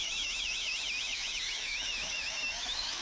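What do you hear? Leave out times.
Power drill running steadily under load, driving an old auger bit into a timber as the bit's screw tip pulls it into the wood, with a wavering high whine.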